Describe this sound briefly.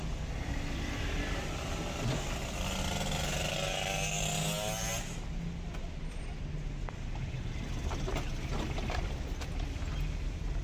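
Car engine and road noise heard from inside the cabin while driving at low speed, a steady low hum. A few brief knocks cut through it, the loudest late on.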